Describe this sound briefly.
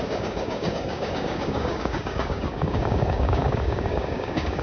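Heard from an open carriage window, a passenger train runs along steadily: a rumble of wheels with wind, and wheels clicking over rail joints.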